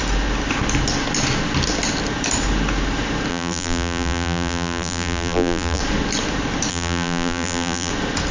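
Irregular clicking of computer keyboard keys and a mouse, a few clicks a second, over a low steady hum.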